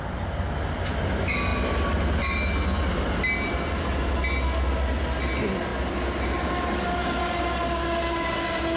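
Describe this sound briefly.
Amtrak Pacific Surfliner passenger train arriving.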